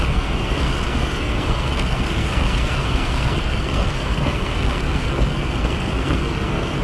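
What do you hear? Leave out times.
Steady road noise of a car driving along a highway: a constant low rumble with an even hiss over it.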